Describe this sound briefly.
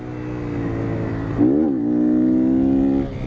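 Motorcycle engine revving hard under throttle.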